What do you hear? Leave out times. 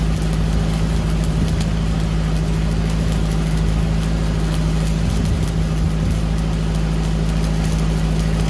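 Lincoln Pipeliner 200D diesel engine-driven welder running steadily.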